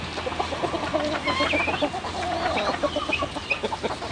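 Chickens clucking, a run of short low clucks mixed with higher, squeaky calls that rise and fall.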